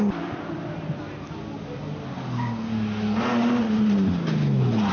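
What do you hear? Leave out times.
Rally car engine revving hard, its pitch climbing and dropping again and again as it works through the gears.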